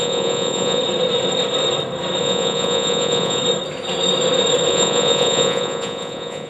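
Pouch packing machine running as the packaging film is drawn through its rollers: a steady mechanical run with a high whine. It starts suddenly, dips briefly about one and a half and three and a half seconds in, and dies away near the end.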